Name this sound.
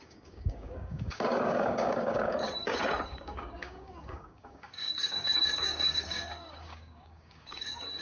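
bicycle bell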